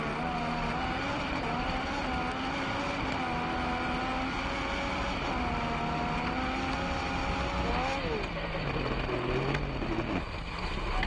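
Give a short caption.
Yamaha MT-09 three-cylinder motorcycle engine of an RSK kart cross car at race pace, heard from the cockpit, revving up and falling back again and again through gear changes and corners.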